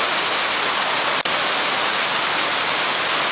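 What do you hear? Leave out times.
Loud, steady rush of a rocky mountain stream cascading over boulders.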